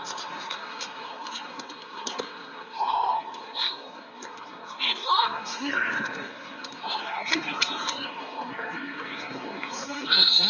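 Wrestling shoes squeaking and knocking on the mat during a wrestling bout, with scattered shouts from the sidelines echoing in a large hall.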